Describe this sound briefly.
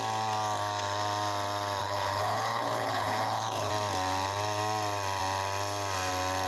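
Two-stroke chainsaw idling.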